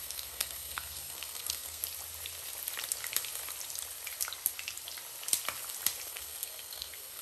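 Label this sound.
frying oil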